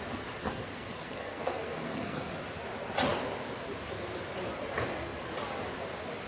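Radio-controlled racing cars lapping a track, their motors whining, rising and falling in pitch as they speed up and brake. A single sharp knock about three seconds in stands out above the whine.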